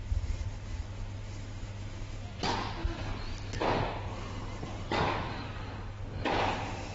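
Tennis ball struck by rackets four times in a rally, sharp hits about one and a quarter seconds apart, each followed by echo in an indoor hall.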